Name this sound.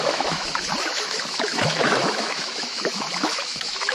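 kayak paddle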